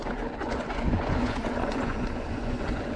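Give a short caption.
Wind rushing over the microphone of a camera carried on a moving mountain bike, with the hiss of tyres on the trail.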